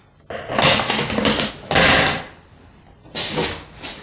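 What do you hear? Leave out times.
A few handling knocks.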